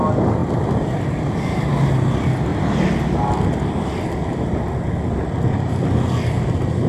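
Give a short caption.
Wind rushing over the microphone of a moving vehicle, over a steady low engine hum.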